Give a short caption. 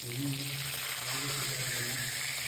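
Rohu fish pieces shallow-frying in hot oil in an aluminium kadhai: a steady sizzle with occasional scrapes and taps of a spatula turning them.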